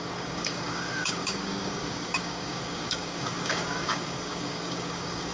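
Light, sharp clicks and clinks of a metal spoon while scooping balut out of its shell, about eight of them, the loudest about a second in. A steady low hum runs underneath.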